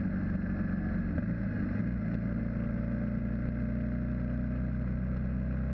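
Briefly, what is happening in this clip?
BMW G650GS single-cylinder motorcycle engine running at highway cruising speed, with wind and road noise.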